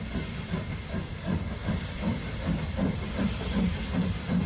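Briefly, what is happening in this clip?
LNER J27 (NER P3) 0-6-0 steam locomotive 2392 pulling away and drawing closer.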